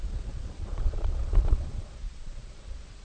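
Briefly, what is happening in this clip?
Mountain bike descending a rough dirt singletrack, heard as a muffled, low rumble of tyres and frame over the ground with frequent irregular jolts from bumps and rocks. It is recorded through a defective GoPro whose audio is muffled.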